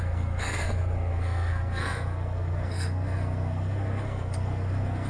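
Yamaha MT-15's single-cylinder engine running steadily under load as a low, even hum on a steep mountain road, ridden without pulling the clutch for fear of burning the clutch plate. A few short breathy puffs sound over it, about a half, one and a half and two and a half seconds in.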